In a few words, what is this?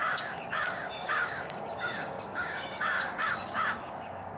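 animal call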